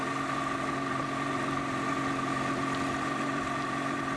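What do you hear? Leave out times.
Motorboat engine running at a steady speed while towing an inflatable tube, its pitch holding even.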